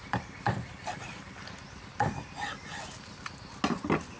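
Meat cleaver chopping a whole raw chicken in half on a wooden chopping block: five sharp chops, two in the first second, one about halfway, and two close together near the end.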